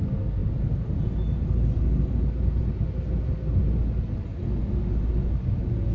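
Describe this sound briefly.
Low rumble of a car's engine and tyres heard from inside the cabin while it creeps along in dense city traffic, with the hum of surrounding motorcycle and car engines.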